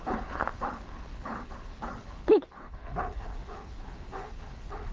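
Bernese Mountain Dog panting rapidly, about three or four breaths a second, with one short, sharp yelp about halfway through that is the loudest sound.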